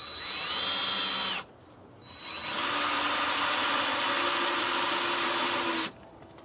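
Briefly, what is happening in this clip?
Power drill driving screws into a deck board: a first run that winds up with a rising whine and stops.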